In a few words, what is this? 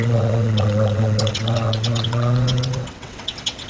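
keyboard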